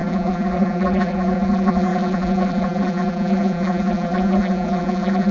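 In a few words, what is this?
lab instrument fan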